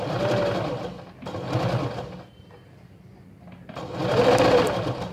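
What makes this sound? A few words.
sewing machine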